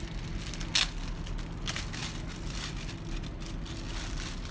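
Handling noise: a sharp click about a second in, a smaller click near two seconds, then faint clicks and rustling over a steady low hiss.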